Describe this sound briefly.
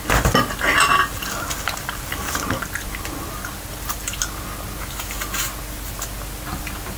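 Close-up eating sounds: chewing and crisp crunching bites of raw apple, with occasional clicks of cutlery and dishes.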